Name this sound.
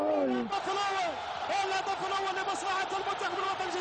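voices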